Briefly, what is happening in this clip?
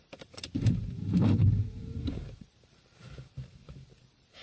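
Inside a Škoda Octavia estate with the ignition on.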